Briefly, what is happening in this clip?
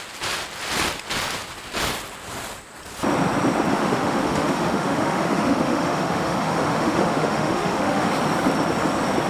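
Water splashing in a quick, irregular run of strokes.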